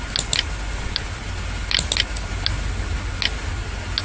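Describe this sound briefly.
Computer mouse clicking again and again, placing points on a path as it is drawn.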